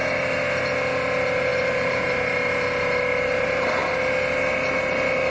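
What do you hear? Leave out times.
Excavator-mounted vibratory hammer driving a steel sheet pile, with the excavator's hydraulics: a loud, steady mechanical drone topped by a whine.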